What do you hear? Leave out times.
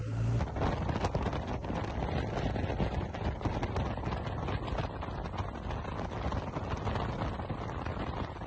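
Motorcycle engine running at a steady cruise with wind on the microphone.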